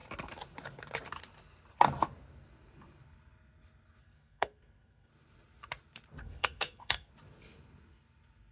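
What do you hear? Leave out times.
Small cardboard charger box and its contents handled by hand while being opened.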